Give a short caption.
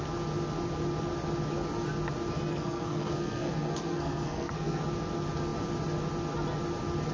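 Airbus A319 cabin noise during taxi: a steady hum and hiss of the engines and air conditioning.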